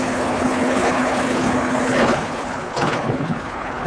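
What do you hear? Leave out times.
Building-site machinery running steadily, heavy diesel plant such as an excavator and dump truck.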